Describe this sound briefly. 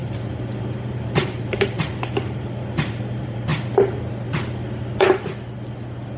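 Scattered knocks and taps of pizza-making on a marble counter, from a wooden rolling pin, pizza dough, a metal pizza peel and a sauce ladle being handled, over a steady low hum.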